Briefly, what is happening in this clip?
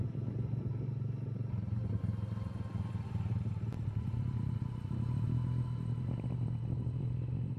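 Small motorcycle engine running steadily while riding along, with wind noise on the microphone.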